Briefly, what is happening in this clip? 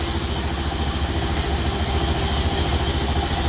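Sawmill band saw and its drive machinery running with a steady, engine-like drone.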